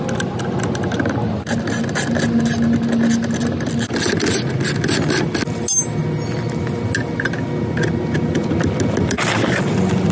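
Metal clicks, clinks and scraping as steel seat slider rails and bolts are handled and fitted to the underside of a car seat cushion. The clicks come irregularly, with a sharp one about five and a half seconds in and a quick run of them near the end.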